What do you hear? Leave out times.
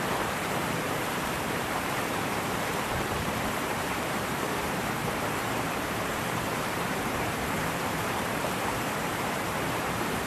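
Steady, even rushing hiss with no distinct events.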